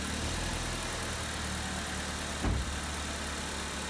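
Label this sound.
car engine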